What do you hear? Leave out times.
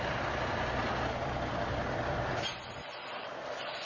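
Semi-truck's diesel engine idling with a steady low rumble.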